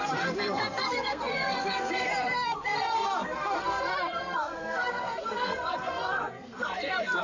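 A crowd of many people talking and calling out at once, close by: a dense tangle of overlapping voices with no single speaker standing out.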